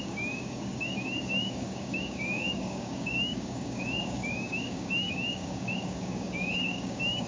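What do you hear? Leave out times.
A chorus of frogs calling on a spring night.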